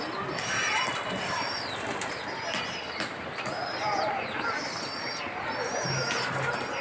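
Birds calling: a short high chirp repeated over and over, a little more than once a second, with softer, lower calls mixed in.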